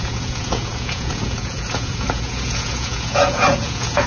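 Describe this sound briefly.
Butter melting and sizzling in a nonstick frying pan of broccoli over a gas flame. A utensil pushes it around the pan, with a few sharp taps against the pan.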